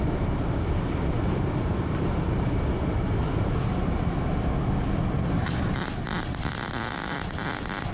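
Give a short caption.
Wire-feed welder arc laying a bead on the edge of a small steel cube.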